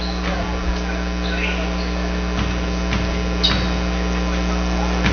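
Steady electrical mains hum, with a faint crowd murmur in a gymnasium and a few faint scattered knocks.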